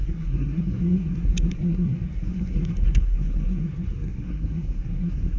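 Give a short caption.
Airbus A319 on its landing rollout, heard from the cockpit.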